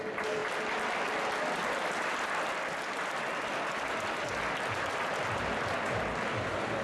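Arena crowd applauding and cheering at the end of a kickboxing round, a steady wash of clapping. The ring bell that ended the round is still ringing for the first half-second and fades out.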